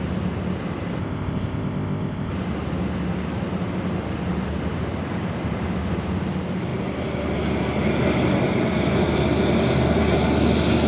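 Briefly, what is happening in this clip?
Steady low hum of a large cruise ship's diesel engines running as she manoeuvres in the harbour.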